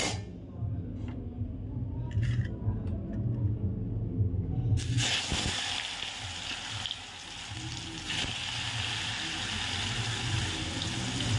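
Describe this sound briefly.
Pointed gourd (patol) slices frying in hot oil in a kadai.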